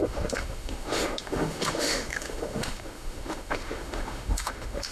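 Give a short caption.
A person biting and chewing braised fried meatballs, with many irregular mouth clicks and smacks.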